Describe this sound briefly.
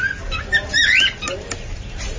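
Newly hatched cockatiel chicks in the nest box giving faint, high squeaky peeps, a few short cheeps that rise and fall in pitch, scattered through the moment.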